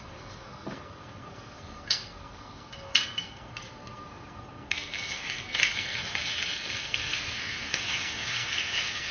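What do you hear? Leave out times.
A few sharp metal knocks.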